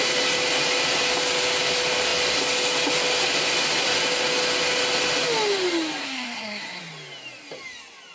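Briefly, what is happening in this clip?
Evolution 400 W power file (narrow-belt file sander) running with a steady whine.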